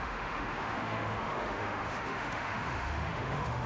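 Road traffic noise from cars on a street: a steady rush with a low rumble underneath.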